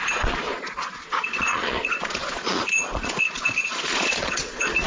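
Hunting dog close by as it moves through forest undergrowth, with footsteps and crackling twigs on leaf litter throughout. A short high ring recurs irregularly at the same pitch.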